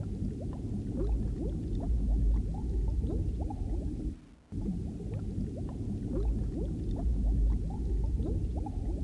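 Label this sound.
underwater bubbling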